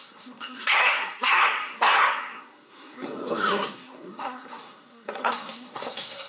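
Staffordshire bull terrier puppy barking three times in quick succession about half a second in, with growling between the barks. A run of light clicks comes near the end.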